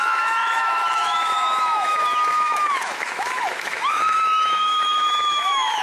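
Audience applauding and cheering, with long drawn-out whoops held over the clapping in two spells, a short dip between them a little past the middle.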